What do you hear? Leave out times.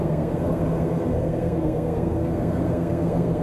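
Polaris Switchback snowmobile riding along a trail at a steady cruising speed, its engine running continuously with an engine note that drifts slightly up and down.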